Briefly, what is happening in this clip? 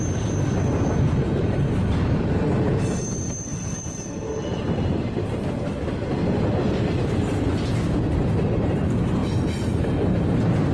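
Empty intermodal well cars of a freight train rolling past: a steady rumble and clatter of steel wheels on rail. High-pitched wheel squeals come in now and then.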